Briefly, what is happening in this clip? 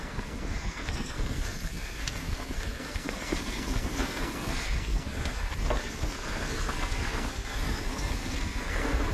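Mountain bike rolling fast down a dirt trail: knobby tyres crunching over dirt and roots, the bike's chain and suspension rattling with many small clicks and knocks. Heavy wind rumble on the camera microphone.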